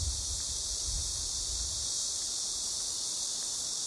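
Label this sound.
insects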